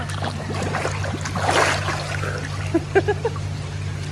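Pool water splashing and lapping around a swimmer carrying a chimpanzee on her back, with a few short, soft vocal sounds and a steady low hum underneath.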